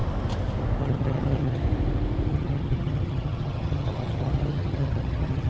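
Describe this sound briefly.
Steady rumble of a vehicle on the move, with wind buffeting the microphone.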